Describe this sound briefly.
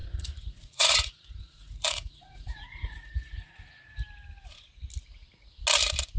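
Handling at a small metal tin: three sharp clinks.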